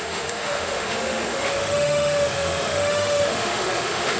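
Heavy mining machinery running: the low drone of the diesel engines of a Liebherr R 996 hydraulic mining excavator and a rigid haul truck manoeuvring beside it, with a high, slightly wavering whine held over it for a few seconds through the middle.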